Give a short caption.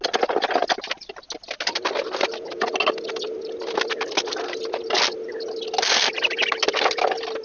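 Stick-welding arc crackling and spitting in irregular bursts over a steady hum.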